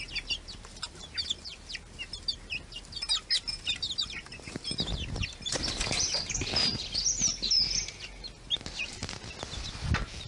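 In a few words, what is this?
chicken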